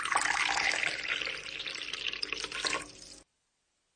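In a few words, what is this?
dishes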